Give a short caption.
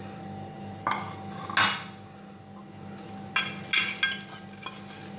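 Fork and plate clinking against a glass baking dish as fried shrimp are pushed off the plate onto fries. A few separate clinks.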